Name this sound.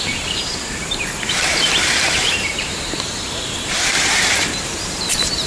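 ambience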